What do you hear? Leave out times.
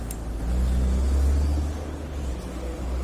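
Street traffic noise with a truck engine running close by: a deep low rumble.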